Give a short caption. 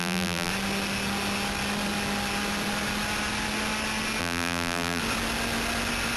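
Twin 100cc two-stroke kart engines on an enduro laydown kart running loud at racing revs.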